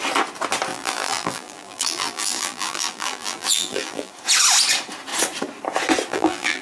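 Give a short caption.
Workbench handling sounds from a foam model airplane being assembled with hand tools: irregular clicks, taps and scraping.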